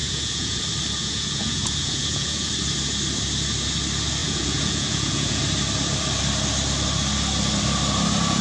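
Steady outdoor background noise with a constant high hiss, and a low engine hum that grows gradually louder near the end.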